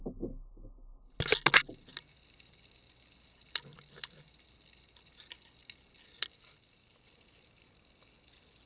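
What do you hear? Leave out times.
The underwater fishing camera's own sound through its housing.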